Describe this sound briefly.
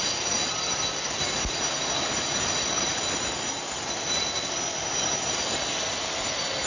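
Concrete grinder running on a concrete surface.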